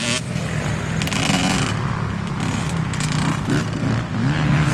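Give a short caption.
Motocross dirt bike engines revving up and falling back again and again as the bikes accelerate and shift around the sandy track.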